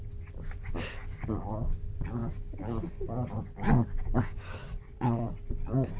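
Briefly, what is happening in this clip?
A small dog's short, repeated growls and yaps as it play-fights with a cat.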